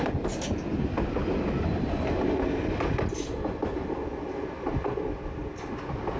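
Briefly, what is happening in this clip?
Red articulated low-floor tram of the Man'yōsen line passing close by on its single track, with sharp clicks of its wheels over the rail joints.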